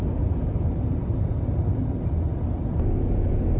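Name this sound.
car interior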